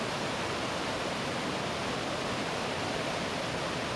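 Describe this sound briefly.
Heavy rain pouring steadily while muddy floodwater rushes along a path. The small drainage channel has overflowed and cannot carry the volume of water.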